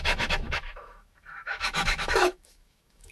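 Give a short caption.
Close-mic chewing of raw spoon worm slices: a rapid, irregular run of crisp, clicky crunches and wet mouth sounds.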